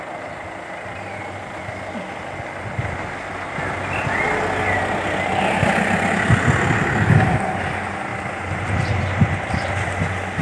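A motor vehicle running past, its sound growing louder over a few seconds about midway and then fading again.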